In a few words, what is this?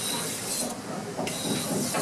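whetstone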